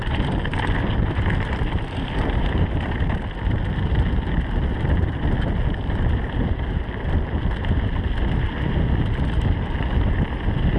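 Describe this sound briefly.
Wind rushing over a GoPro's microphone as a mountain bike descends fast on a gravel forest track, mixed with the bike's tyre noise and rattle over the stones.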